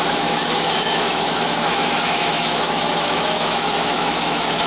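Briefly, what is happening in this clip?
Aquarium filter's water return trickling and splashing steadily into the tank, with a faint steady hum under it.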